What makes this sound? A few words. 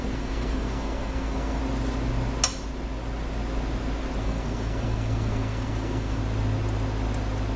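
heat press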